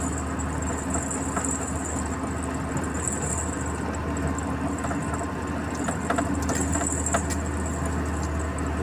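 A truck's engine running at a steady cruise with tyre and road noise, heard from inside the cab as a constant low drone. A few light rattles come about six to seven seconds in.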